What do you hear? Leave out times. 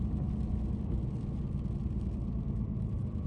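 2002 Dodge Ram 2500's 5.9 Cummins straight-six diesel heard from inside the cab, running steadily at low speed.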